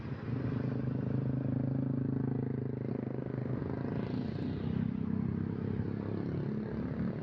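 Dense road traffic passing close by. The engine of a small dump truck runs loudest, with motorcycles and cars going by; the engine pitch slides up and down a couple of times.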